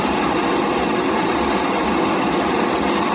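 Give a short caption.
A steady mechanical hum with several fixed tones, unchanging throughout, like a fan or small motor running.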